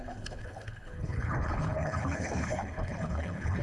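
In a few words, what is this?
air bubbles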